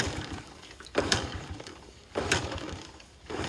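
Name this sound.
motorcycle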